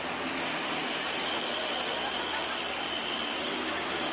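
Steady hiss of heavy rain pouring down on the road, with a truck engine running low underneath.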